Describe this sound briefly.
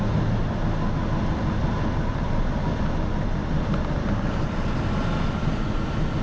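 Steady road and engine noise inside a vehicle cruising on an interstate highway: a low rumble of tyres and engine drone that holds even throughout.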